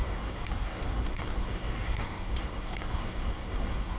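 Computer mouse clicking four times, about one click every 0.8 seconds, over a steady low hum.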